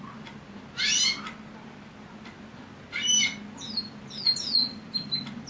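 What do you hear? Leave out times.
Gloster canary singing in short, separate phrases.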